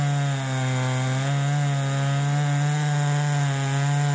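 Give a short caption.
Huztl MS660-clone two-stroke chainsaw running near full throttle in a chainsaw mill, ripping lengthwise through a big cherry log.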